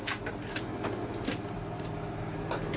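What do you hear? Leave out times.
Metal tool chest drawers being slid open and shut, with a string of clanks and knocks from the drawers and the tools in them.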